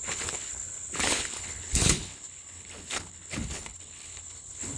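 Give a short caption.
Insects chirping in a steady high-pitched chorus, with rustling and crackling of dry vines and brush underfoot.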